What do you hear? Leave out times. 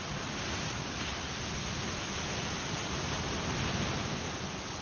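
Ocean surf breaking on a sandy beach.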